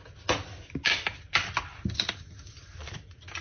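Small clear plastic storage case handled while sleeved photocards are slipped into it: a handful of sharp plastic clicks and taps at irregular spacing.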